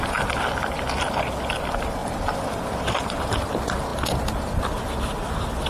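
Sharp knocks and taps on wooden pier planks, a cluster of them from about two and a half to four seconds in and a dull thump near the end: a freshly landed fish flapping on the boards.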